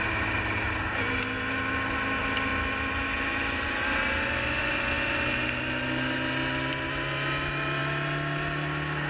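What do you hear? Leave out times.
Yamaha YZF-R6 inline-four engine running at moderate revs, its pitch rising and falling gently, with wind rumbling on the camera.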